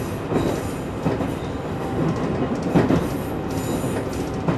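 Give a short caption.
Izuhakone Railway Sunzu Line electric train running along the track.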